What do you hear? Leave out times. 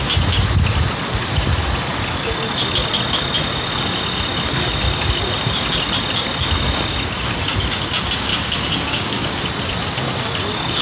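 Night insects chirping.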